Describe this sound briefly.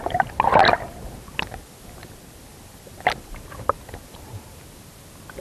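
Muffled underwater water movement picked up by an action camera: gurgling and sloshing with irregular knocks and rubbing against the camera.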